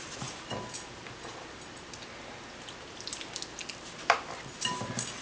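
Hands squeezing and rubbing crumbly flour-and-water dough in a glass mixing bowl: faint rustling and squishing, with a few sharper clicks in the second half.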